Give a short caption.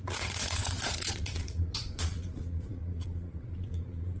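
Trading cards being handled and leafed through by hand.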